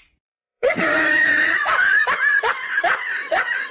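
A loud high-pitched scream about a second in, running straight into rapid rhythmic laughter, about two to three bursts a second.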